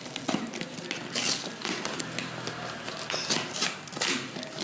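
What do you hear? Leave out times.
Brown paper wrapping and corrugated cardboard packaging torn and crumpled by hand, with irregular sharp crackles and rips.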